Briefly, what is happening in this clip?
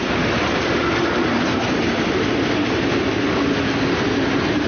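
Electric freight locomotive passing.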